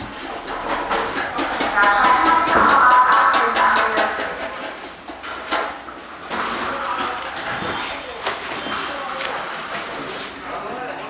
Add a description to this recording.
atmo im baumarkt, mittags im frühjahr 07, soundmap nrw: social ambiences, topographic fieldrecordings